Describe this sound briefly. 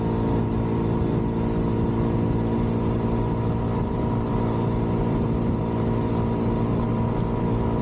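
Small motorcycle engine running at a steady cruising speed, its pitch holding even, with a constant low wind rumble on the microphone.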